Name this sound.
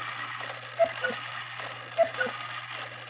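cuckoo clock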